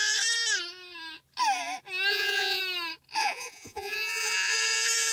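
A toddler crying: three long, drawn-out wails with short sobbing cries between them.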